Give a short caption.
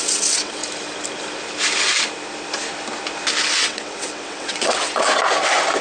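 Rustling and crinkling of shrink-wrapped soap bars pressed into shredded paper filler, and of cardboard gift boxes being handled. It comes in short, uneven spells of rustle with quiet gaps between them.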